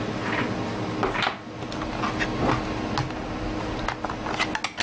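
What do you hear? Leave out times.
Irregular plastic clicks and taps from handling a phone-tablet while its lithium battery is fitted in the battery bay and the unit is closed up. A steady low hum runs underneath.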